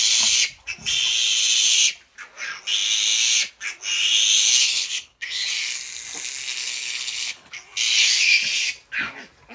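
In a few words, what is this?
piglet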